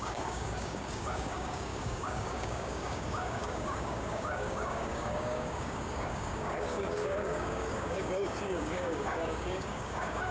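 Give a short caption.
Indistinct distant voices.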